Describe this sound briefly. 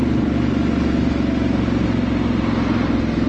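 Triumph Street Scrambler 900's 900 cc parallel-twin engine running through a Vance & Hines exhaust, recorded on the moving bike at low town speed.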